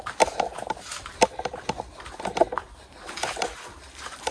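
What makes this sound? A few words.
footsteps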